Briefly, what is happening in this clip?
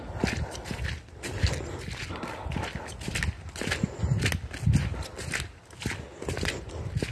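Footsteps walking steadily on a wet, leaf-covered mud track, each step a soft crunch and squelch through the leaves and mud.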